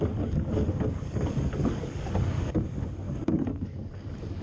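Wind buffeting the microphone of an action camera on a surf rowing boat at sea, over water rushing along the hull, with one sharp knock about three and a half seconds in.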